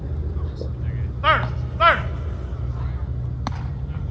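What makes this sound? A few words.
shouting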